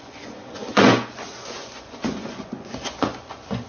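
A single sharp knock about a second in, like something being shut or set down hard, then a few lighter clicks and taps of things being handled.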